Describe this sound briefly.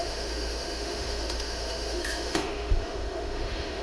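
LaserStar jewelry laser welder humming steadily as it runs.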